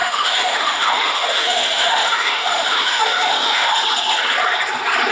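Metal lathe running, spinning a workpiece in its chuck, with a steady, quiet mechanical hiss and faint rattle of the headstock drive.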